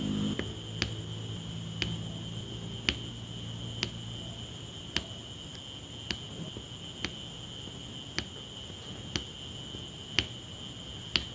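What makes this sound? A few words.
diamond painting pen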